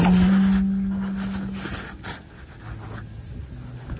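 Soft rustling and rubbing of a flannel cloth moccasin being handled and turned in the hands. A low steady hum fades away over the first two seconds, and there is a light click near the end.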